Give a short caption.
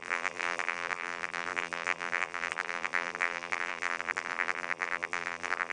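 Audience applauding after an opera performance.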